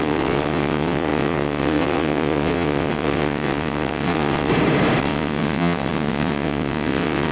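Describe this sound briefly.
A double-deck electric passenger train approaches and rolls across a stone viaduct.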